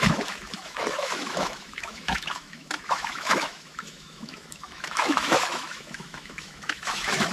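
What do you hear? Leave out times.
Water splashing and dripping as sticks and mud are pulled out of a beaver dam, with water trickling through the breach. The splashes come in irregular bursts.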